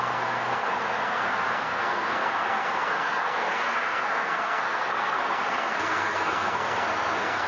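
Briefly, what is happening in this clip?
Steady city road traffic noise, cars and other motor vehicles passing.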